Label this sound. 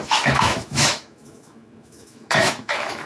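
cardboard box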